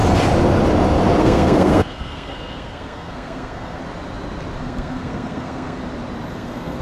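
Metro train running, a loud rumbling and rattling noise that cuts off abruptly about two seconds in. Quieter steady city-street background follows, with a faint hum.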